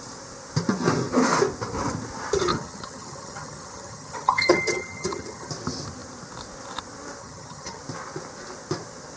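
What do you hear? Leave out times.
Aluminium pots and a bowl knocking and clanking while honey is strained through cloth.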